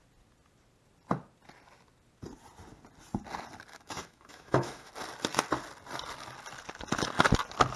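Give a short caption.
Plastic parts bags and bubble wrap crinkling and rustling as parts are taken out of a cardboard box, with knocks as packages are set down on a wooden table.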